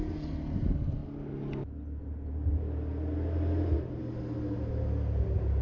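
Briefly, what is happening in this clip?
Classic rally cars' engines running as they drive past one after another.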